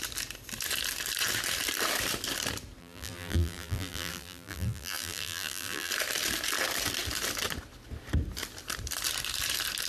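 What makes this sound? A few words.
foil wrapper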